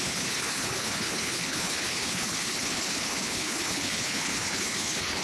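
Steady, even hiss of rain and running floodwater, with no distinct events.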